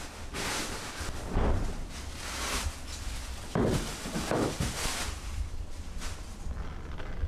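Thin plastic produce bags crinkling and rustling in irregular bursts as vegetables are handled, with a few low thuds.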